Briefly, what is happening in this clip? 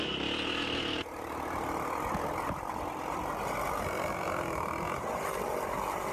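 Small engine of a racing minibike running hard close to the microphone, its pitch rising and falling again and again as the throttle opens and eases around the track.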